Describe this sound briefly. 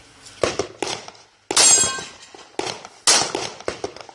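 Pistol shots fired in quick strings at steel targets, with the steel plates ringing with a metallic clang when they are hit.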